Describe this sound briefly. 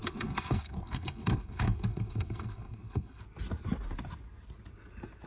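Irregular clicks, knocks and plastic rattles as the BMW F10's lower dash trim panel on the passenger side is handled and pulled down.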